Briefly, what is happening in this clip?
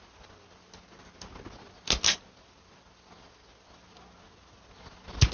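Hand-held self-adjusting wire stripper clicking as its spring-loaded jaws snap shut and spring open on wire ends being stripped.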